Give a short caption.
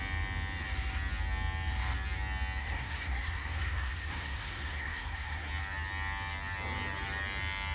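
Electric hair clippers fitted with a 4.5 mm guard, buzzing steadily as they cut the short hair on the sides of a head, the level rising and dipping slightly as the blade moves through the hair.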